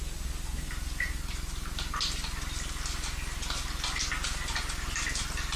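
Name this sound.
electrical hum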